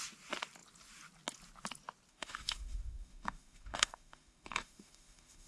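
A person quietly chewing a mouthful of rehydrated curry and rice, with small clicks of a long-handled spoon against a foil food pouch.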